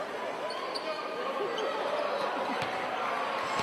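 A basketball bouncing on a hardwood court, with several dribbles in the second half, over the chatter of voices in a sports hall.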